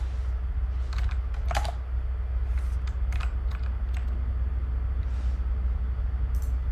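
Computer keyboard keys being pressed: a scattering of separate, uneven keystrokes rather than fast continuous typing, over a steady low hum.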